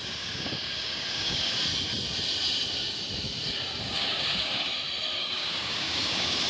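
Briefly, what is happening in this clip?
Jet airliners' turbofan engines heard across the airfield as the aircraft roll on the runway: a steady rush.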